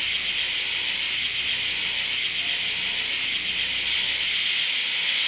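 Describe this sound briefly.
A steady high hiss.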